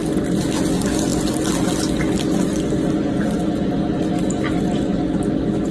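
Whole rotisserie chicken being torn apart by hands in plastic gloves and bitten into: faint, irregular crackles and clicks of skin and meat pulling and glove plastic rustling, over a steady low background hum.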